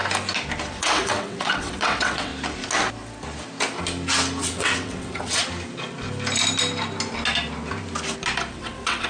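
An adjustable wrench clinks against rusty nuts and old iron brake fittings as they are undone from a weathered wooden wagon brake beam: a string of irregular sharp metal clicks and clanks.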